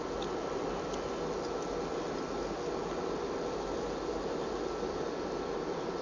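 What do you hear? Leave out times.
Steady cabin noise of an Airbus A320 on approach: the even rush of the jet engines and airflow heard from inside the cabin, with a faint steady high tone running through it and a few soft ticks.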